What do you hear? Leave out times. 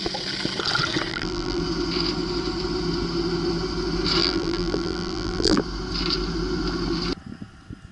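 Underwater sound of a boat engine: a steady drone heard through the water.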